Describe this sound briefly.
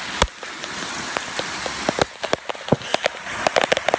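Rain falling steadily.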